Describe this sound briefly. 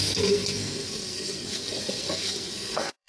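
Thin curry gravy sizzling in an iron karahi over a wood fire.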